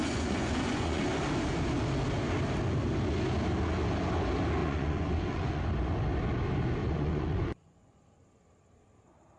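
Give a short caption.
Jet airliner's engines at takeoff thrust: a loud, steady rumbling jet noise as the plane accelerates and climbs away.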